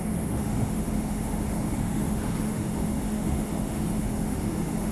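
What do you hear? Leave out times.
Inside a Class 150 Sprinter diesel multiple unit under way: a steady drone from the underfloor diesel engine, with a constant low hum, over an even rumble of wheels on rail.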